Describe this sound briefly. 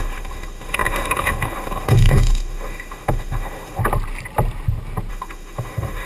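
Double-bladed kayak paddle dipping and splashing in calm water, close to the boat.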